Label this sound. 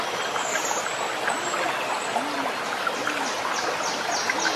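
bird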